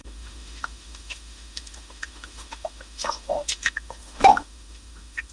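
Miniature Pinscher chewing a small crunchy homemade treat: scattered soft crunches and mouth clicks, with one sharp, much louder click or smack about four seconds in.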